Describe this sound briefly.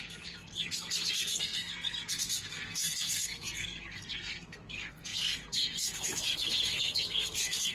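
Cockatiels chirping and chattering in a dense, continuous stream of short calls, with a few brief pauses.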